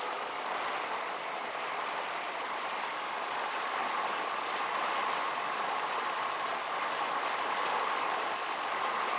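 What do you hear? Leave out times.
Steady road and engine noise inside a moving car's cabin, sped up along with the footage, with a few faint ticks.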